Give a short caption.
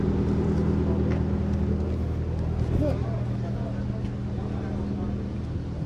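A car's engine idling with a steady low hum under indistinct voices of people talking nearby.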